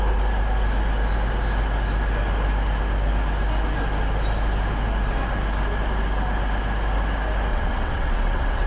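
Diesel passenger train standing with its engine idling: a steady, unbroken drone with a constant high whine over it.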